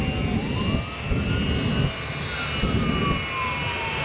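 Twin Rolls-Royce jet engines of a jet-powered fire truck running with a steady high whine, with deep rumbling surges about once a second as the afterburners fire. A siren wails over it, its pitch sliding slowly down and then quickly back up.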